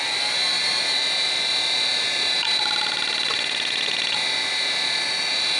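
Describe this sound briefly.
Conner CFS425A 3.5-inch IDE hard drive (single platter, 3600 rpm).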